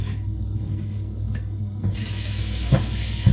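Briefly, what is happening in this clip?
Spatula knocking and scraping against a nonstick pot while fried rice is stirred.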